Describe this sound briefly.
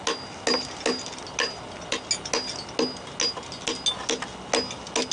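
Climbing hammer striking a steel piton in a granite crack, each blow ringing briefly, to knock loose a stubborn piton while cleaning the pitch.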